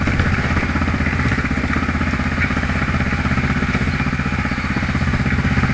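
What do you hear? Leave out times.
Off-road vehicle engine idling steadily at an even pitch, with a couple of brief knocks early on.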